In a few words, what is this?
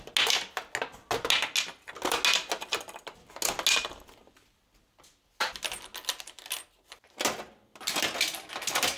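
stove disassembly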